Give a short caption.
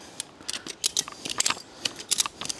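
Climbing harness gear clicking and clinking as a man climbs a tree trunk: a rapid, irregular scatter of sharp metallic clicks.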